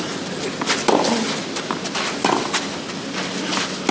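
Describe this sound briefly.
Tennis racket strokes in a long baseline rally on a clay court.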